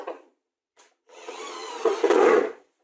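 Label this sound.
wood scraping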